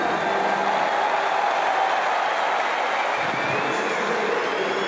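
Stadium crowd noise: a steady murmur from the spectators in the stands, with a couple of faint high, wavering tones near the middle and end.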